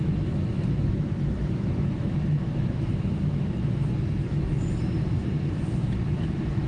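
A train in motion: a steady, loud low rumble of wheels and running gear on the rails.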